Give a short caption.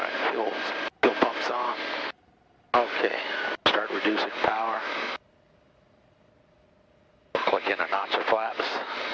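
Aircraft radio transmissions heard over the headset intercom: three bursts of thin, band-limited voice traffic that switch on and off abruptly. Between them a faint steady engine drone comes through the intercom, its pitch stepping down as power is reduced to slow the plane.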